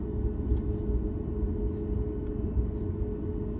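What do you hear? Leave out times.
Cabin noise of a Boeing 737 MAX 8 taxiing, heard from inside: the CFM LEAP-1B engines at low taxi thrust give a steady drone with a constant mid-pitched hum over a low rumble.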